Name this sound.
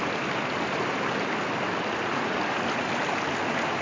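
stream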